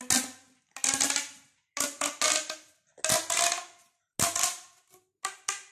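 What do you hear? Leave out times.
A plastic pop tube, a ribbed corrugated toy tube, stretched and squeezed by hand, its ribs snapping open and shut in about a dozen quick runs of pops.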